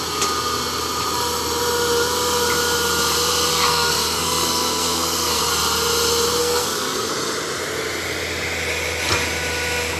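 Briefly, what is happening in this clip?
Hydraulic excavator's diesel engine running steadily.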